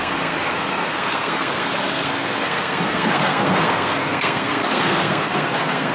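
Steady outdoor traffic noise, with a louder stretch and a few sharp knocks a little past the middle.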